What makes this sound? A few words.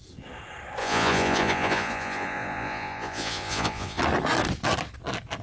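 paper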